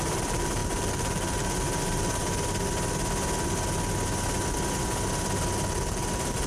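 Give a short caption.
Turbine helicopter in flight: a loud, steady engine and rotor noise with a constant high whine running through it.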